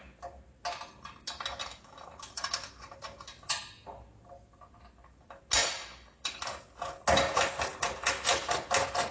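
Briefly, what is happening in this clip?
Light metal clicks and taps from a steel mounting plate sliding and seating inside a sheet-steel stand rail while a bolt is fitted by hand.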